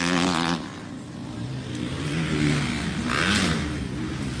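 Motocross dirt bike engines revving on the track, their pitch rising and falling. The sound is loud at first and drops off abruptly under a second in, then carries on quieter, with a short hiss about three and a half seconds in.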